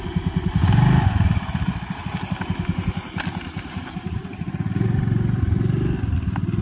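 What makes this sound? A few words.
scooter engine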